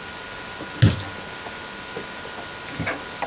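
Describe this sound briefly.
A few sharp thumps and clicks over a faint steady background.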